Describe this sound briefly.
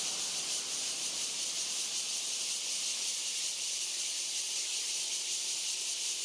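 Kaohsiung bear cicadas (Cryptotympana holsti) calling: a loud, high-pitched, steady buzzing hiss that holds unbroken at one level.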